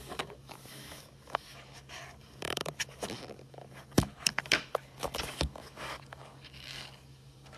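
Handling noise from a phone held in the hand: rubbing and scraping on the microphone, with several sharp knocks about halfway through, over a steady low hum.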